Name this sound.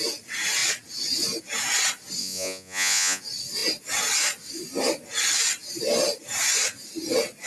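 breathing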